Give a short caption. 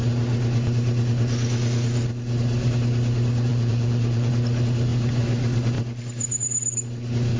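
Drill press motor running steadily as its twist bit drills down into a wooden pen blank.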